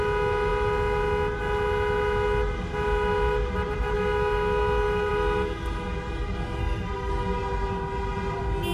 Ulm, Deutschland - Crowd Cars Horn Parade World Champion League Football Germany 02
Es ist geschafft. Für die Fußballbegeiterten in Ulm und ebenso der ganzen Welt ein Event des Jahrhunderts. Ich habe es mir selbstverständlich nicht nehmen lassen und bin nach dem Sieg der deutschen Mannschaft in die City Ulms gefahren um den feiernden Menschen zu lauschen. Verrückt, wie die alle gefeiert haben. Vom Justizgebäude aus bis zumBahnhof war alles komplett verstopft, Menschen auf, in, um Autos herum, Auf Autodächern sitzend, Rufen, Schreiend, Hupend. Aufregend !
Aufgenommen wurde mit einem ORTF Setup (MKH8040) in einen Sounddevices 702T recorder
heim@rt - eine klangreise durch das stauferland, helfensteiner land und die region alb-donau